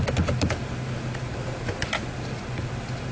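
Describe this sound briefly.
Computer keyboard typing: a quick run of keystrokes as a user name and password are entered.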